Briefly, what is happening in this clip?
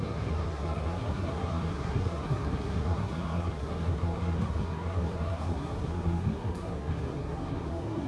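Electric tram slowing down.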